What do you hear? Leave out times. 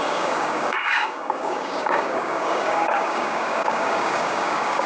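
Kitchen knife cutting soft roasted red bell pepper on a wooden cutting board.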